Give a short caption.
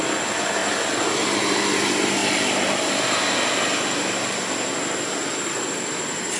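An engine passing at a distance.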